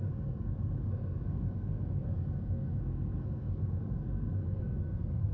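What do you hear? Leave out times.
Steady cabin roar of a jet airliner's engines in flight, a deep even rumble with a few faint steady whining tones above it.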